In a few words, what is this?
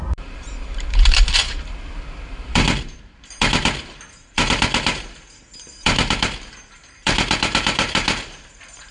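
machine gun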